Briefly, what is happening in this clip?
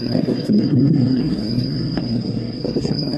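Distant aerial fireworks bursting.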